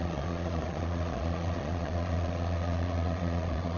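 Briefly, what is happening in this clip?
Rice combine harvester running steadily at work in the field: its diesel engine's low, even hum under a continuous rushing mechanical noise.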